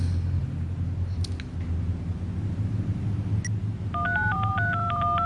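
A mobile phone keypad dialing a number: a quick run of about ten dual-tone beeps, followed near the end by a steady single phone tone as the call connects.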